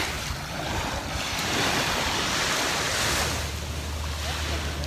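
Small, calm Gulf waves lapping and washing up the sand at the shoreline, swelling once in the middle, with a low wind rumble on the microphone.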